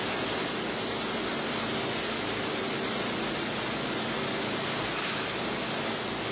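Plastic agglomerator (densifier) running: a steady rushing whir with a low, even motor hum underneath.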